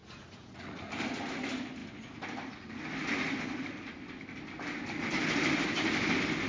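Steel roll-up shutter door being pulled down by hand, its corrugated slats rattling as they unroll from the coil and run down the side guides. The rattle starts about a second in and grows louder toward the end.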